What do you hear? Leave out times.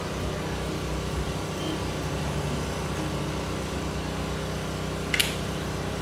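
Metal hand tools clinking a few times.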